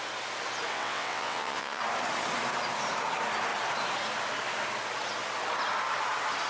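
Steady ambient rushing noise that swells a few times, with faint high chirps like distant birds.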